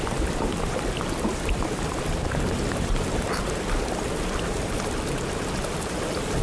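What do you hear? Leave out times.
Rain and thunderstorm ambience: steady rain hiss.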